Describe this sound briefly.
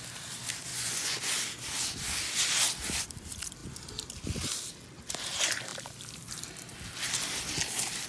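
Muddy water being poured and splashed over rubber muck boots, with wet rubbing and squelching of mud against the rubber.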